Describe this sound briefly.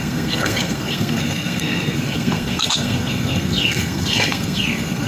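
A young myna pecking at insects in a plastic cup.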